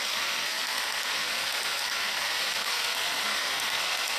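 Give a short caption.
HO scale freight cars rolling past on model track.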